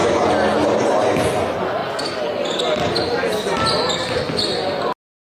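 Basketballs bouncing on a hardwood court as sharp scattered knocks, under indistinct voices echoing in a large hall. The sound cuts off suddenly about five seconds in.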